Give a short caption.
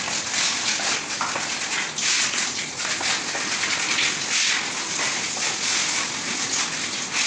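Hand-held cloth rubbing white cement grout across ceramic floor tiles.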